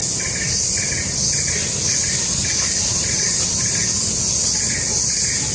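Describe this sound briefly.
Forest insects calling in a steady chorus: a loud high buzz pulsing rapidly and evenly.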